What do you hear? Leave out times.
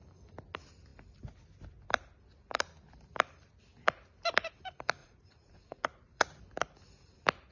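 Silicone pop-it fidget toy being pressed by a capuchin monkey.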